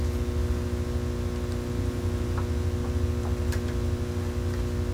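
A steady electrical hum over a low rumble, with a few faint clicks.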